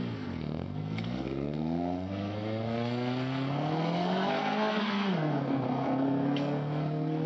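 2008 Mitsubishi Lancer GTS with a manual gearbox, a Tsudo S2 catback exhaust, an RRM test pipe and an aftermarket intake, pulling hard. The exhaust note climbs steadily in pitch, drops sharply at a gear change about halfway through, then runs on at lower revs until it stops near the end.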